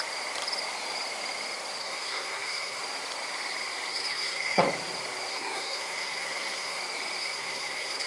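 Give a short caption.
Night chorus of crickets: a steady, high, slightly pulsing trill at two pitches.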